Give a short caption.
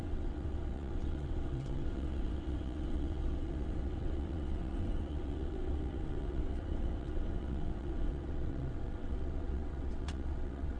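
Liebherr mobile crane's engine and hydraulics running steadily under load, heard from inside the operator's cab as a low rumble with a faint steady hum.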